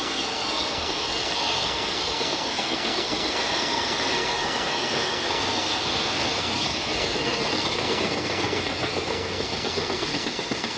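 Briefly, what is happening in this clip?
Container freight train rolling past at close range, its wagon wheels clattering over the rail joints in a steady run of clickety-clack.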